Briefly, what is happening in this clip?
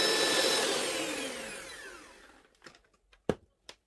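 Electric hand mixer running, its two wire beaters whipping butter and icing sugar into buttercream in a bowl.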